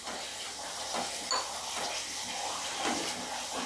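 Thick almond halwa sizzling in a nonstick pan as it is stirred with a wooden spatula, with a single light clink about one and a half seconds in.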